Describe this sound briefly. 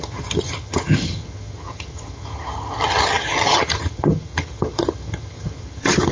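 Paper Priority Mail flat-rate envelope being torn open by hand: repeated rips and crinkling in irregular bursts.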